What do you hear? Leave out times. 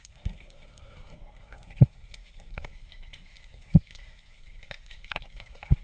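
Underwater sound through a camera's waterproof housing: muffled water movement with scattered clicks and knocks.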